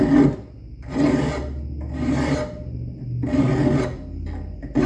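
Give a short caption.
Hand file rasping in short, even strokes across the teeth of an unhardened shop-made dovetail cutter held in a vise, filing relief into the flutes.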